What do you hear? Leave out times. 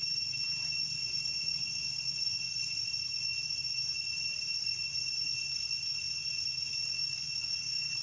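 Steady, unbroken high-pitched insect drone, typical of a cicada chorus, over a low rumble.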